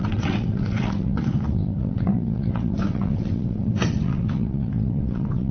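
Close-miked chewing of a crunchy fried taquito: irregular crunches and wet mouth clicks, with one sharper click about three and a half seconds in, over a steady low hum.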